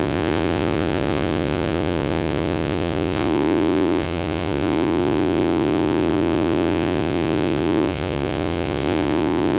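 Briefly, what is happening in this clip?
Harley-Davidson Dyna's V-twin engine under way.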